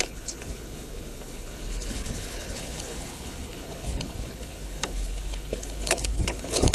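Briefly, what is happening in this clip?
Steady low wind and road rumble from riding a Bee U1 electric scooter, with scattered light rattles and clicks.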